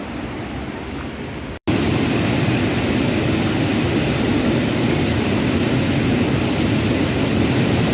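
Steady rush of a small waterfall pouring into a rocky pool, starting abruptly about one and a half seconds in. It is preceded by a quieter, even rushing noise.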